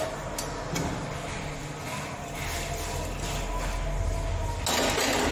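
Metal cookware clattering and scraping as an aluminium kadhai is handled on a gas stove, loud and busy in the last second after a few light clicks.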